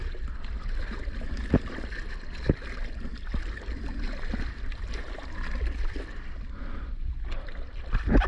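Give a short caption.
Seawater splashing and rushing around a waterproof camera held at the surface while surfing, with a heavy rumble of water and wind on the microphone and many small splashes.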